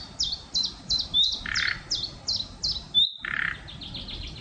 Dessau-Roßlau, Deutschland - Oberluch Roßlau, Natur, Vogelstimmen
temporäres Überflutungsgebiet der Elbaue bei Roßlau, ehemaliges militärisches Versuchsgelände, weite Wiesenflächen mit Gehölzbestand und Hecken, Vogelstimmen u.a. mit Kohlmeise